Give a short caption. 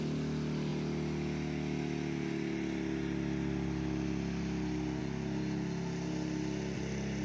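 A 1996 Cub Cadet 1430 lawn tractor's engine running steadily as the tractor is driven along.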